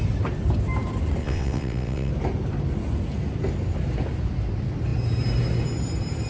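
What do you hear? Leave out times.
Freight train rolling past with a steady low locomotive rumble, wheels clicking over rail joints and brief high wheel squeals.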